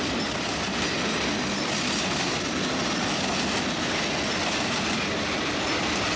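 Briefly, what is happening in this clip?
Freight cars of a CSX mixed freight train, covered hoppers and gondolas, rolling past close by: a steady, loud rumble of steel wheels on the rails.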